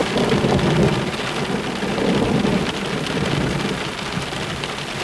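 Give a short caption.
Thunderstorm.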